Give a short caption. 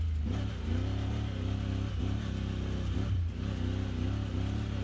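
Honda Talon X's 999 cc parallel-twin engine through an aftermarket Evo Performance exhaust, running under way with the throttle opening and closing.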